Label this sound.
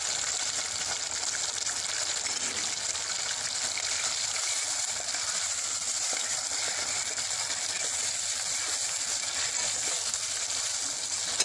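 frying food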